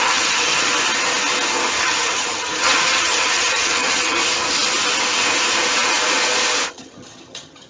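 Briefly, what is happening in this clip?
Abrasive blast gun in a sandblasting cabinet blasting a spark plug.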